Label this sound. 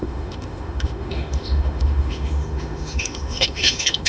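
clicks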